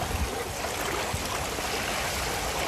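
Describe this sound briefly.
Steady rush of running water, as water flows down a pool waterslide.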